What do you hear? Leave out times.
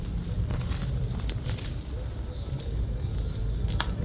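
Outdoor ambience.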